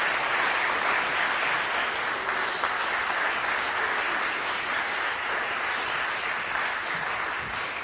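Audience applauding, a steady round of clapping that fades out near the end.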